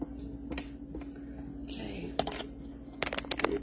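Clicks and knocks of handling as a sheet pan and phone are carried, with a quick cluster of sharp clicks a little after three seconds in, over a steady low hum. A few faint words are murmured around two seconds in.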